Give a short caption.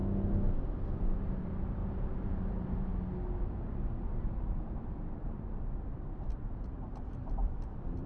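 Steady in-cabin driving noise of a Mercedes E450 cabriolet at motorway speed: tyre and road rumble with a low engine hum.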